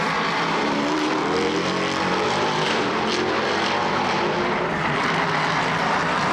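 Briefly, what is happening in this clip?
Engines of several racing prototype sports cars running hard on the circuit, their engine notes rising and falling as the cars accelerate and pass.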